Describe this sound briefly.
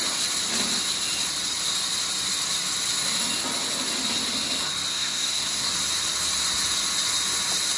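Band saw running and ripping wooden planks into thin strips: a steady high hiss, with a lower rasping sound that comes and goes as the wood is fed through the blade.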